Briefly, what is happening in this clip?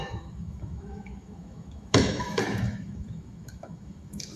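A metal spoon clinking and scraping against a plate of rice.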